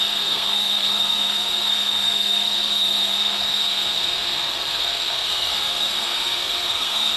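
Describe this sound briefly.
Petrol brick saw with a 4.5 hp Subaru Robin engine, its water-cooled 16-inch diamond blade cutting brick and concrete block: a loud gritty hiss of blade on masonry over the engine.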